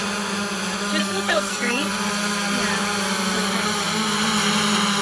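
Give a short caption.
DJI Phantom 4 Pro quadcopter hovering overhead, its propellers giving a steady, even hum at one pitch with higher overtones.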